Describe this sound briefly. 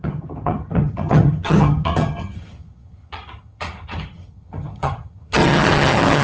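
Garage work sounds.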